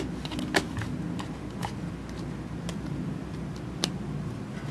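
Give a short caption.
Football trading cards being handled and flipped through by hand: a few faint, scattered clicks and taps of card edges.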